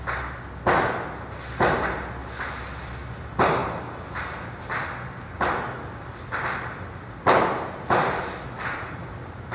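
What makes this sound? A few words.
construction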